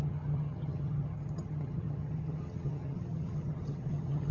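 Steady low drone of a car's engine and road noise while it is being driven.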